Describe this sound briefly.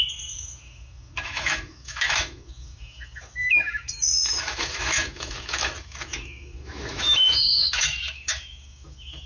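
Small birds chirping: short high chirps and quick trills scattered throughout, with a few sharp clicks among them.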